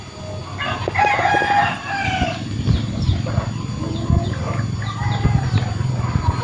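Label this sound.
rooster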